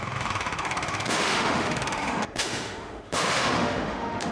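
Fireworks going off: crackling and hissing, then a sudden loud rush a little over a second in, a single sharp bang about two and a half seconds in, and a second loud rush soon after.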